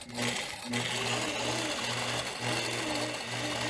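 Longarm quilting machine stitching along a wave ruler: a steady motor hum whose pitch rises and falls in gentle arcs as the machine is moved through the curves, with a brief dip about half a second in.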